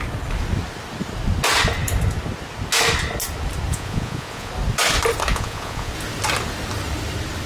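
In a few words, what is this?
table fan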